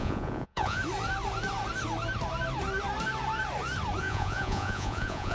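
Emergency siren in a fast yelp, sweeping up and down about three times a second over a steady low engine rumble. It starts after a brief dropout under a second in.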